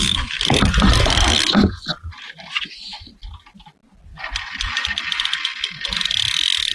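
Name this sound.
clicking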